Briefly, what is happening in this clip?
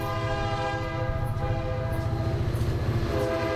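A heavy freight train's two EMD SD40-2 diesel locomotives sound a multi-note air horn and work hard as they pass.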